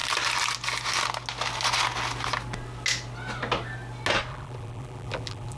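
Paper pouch of instant pudding mix crinkling and crumpling as it is handled and emptied into a stainless steel mixing bowl: dense rustling for about three seconds, then a few scattered clicks and a sharp knock about four seconds in. A steady low hum runs underneath.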